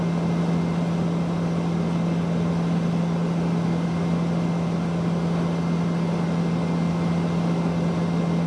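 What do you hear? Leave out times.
Cabin noise of a Saab 340B turboprop airliner in flight: the steady drone of its General Electric CT7 turboprop engines and propellers, heard from inside the cabin, with a strong low hum and a faint high whine.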